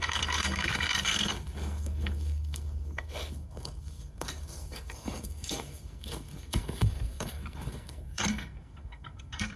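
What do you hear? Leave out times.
A log being levered and rolled with a cant hook on dry, grassy ground: scattered wooden knocks, scrapes and the clink of the steel hook, with rustling footsteps in dry grass.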